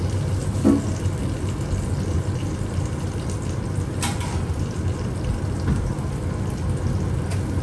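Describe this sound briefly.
Sea bass fillets frying in oil in a pan, a steady sizzle with a few sharp pops of spitting oil.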